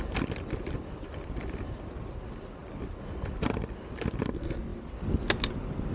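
Wind buffeting the microphone of a camera on a moving bicycle, over a steady low rumble from the ride, with scattered short clicks and a sharp pair of clicks close together about five and a half seconds in.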